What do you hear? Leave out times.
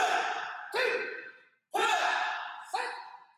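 Taekwondo students shouting kihap together with their strikes.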